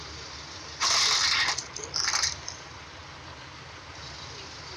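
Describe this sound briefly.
Car tyre crushing small objects on asphalt.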